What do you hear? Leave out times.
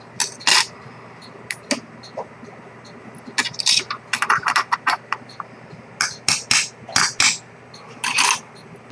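Small metal tools and watch parts clicking and tapping on a workbench: irregular sharp clicks, some in quick runs of several.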